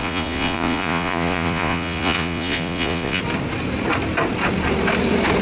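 Metal motorcycle front-fork tubes clinking and knocking against a steel wash tray as they are handled and rinsed, a run of irregular sharp taps and clicks, two or three a second.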